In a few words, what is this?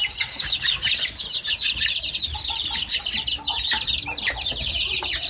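chicks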